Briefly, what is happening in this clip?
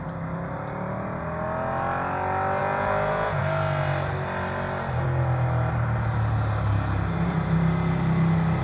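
Ducati Panigale sport motorcycle engine approaching.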